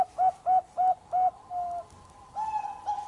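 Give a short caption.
Bangkok-type zebra dove (perkutut) singing. A low drawn-out coo opens.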